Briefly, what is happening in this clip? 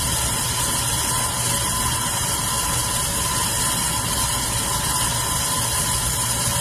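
Red metal electric fan running steadily: an even whirring hiss of moving air over a constant motor hum with a steady whine, unchanging throughout.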